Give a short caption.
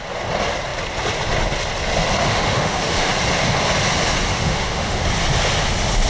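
Ocean surf.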